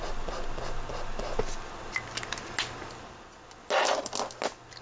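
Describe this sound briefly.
Felt brush tip of a Pentel Sign Pen brush marker scrubbing back and forth on watercolor paper: a scratchy rustle of repeated strokes laying down a swatch.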